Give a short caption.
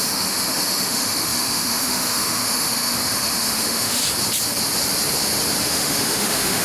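Street traffic noise from passing cars.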